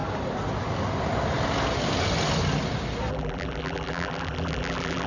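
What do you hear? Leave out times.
Road traffic: a vehicle goes by.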